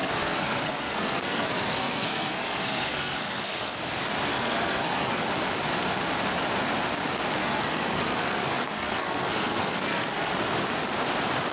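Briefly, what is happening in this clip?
Floodwater rushing through and below the open spillway gates of a dam in spate: a steady, unbroken rush of turbulent water.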